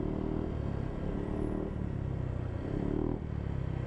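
Yamaha Aerox 155 scooter's single-cylinder four-stroke engine running steadily under way, a constant low drone with a higher hum that comes and goes, for about two seconds at the start and again briefly about three seconds in.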